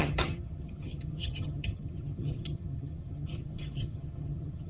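Wooden knitting needles and yarn being worked by hand while knitting stitches: faint, irregular light clicks and rubbing.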